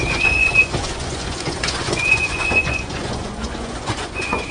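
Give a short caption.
Racing pigeons flapping their wings as they fly down and land on the loft, with cooing.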